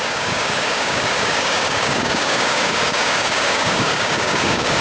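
Ocean surf breaking and washing toward the beach: a steady rushing hiss of waves that slowly grows louder.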